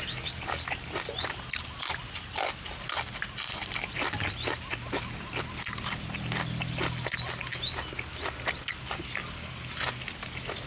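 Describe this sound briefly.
Close-up eating sounds: sharp, irregular crunches and crackles as crispy-skinned roasted field rat is torn apart by hand and chewed. Birds chirp in the background.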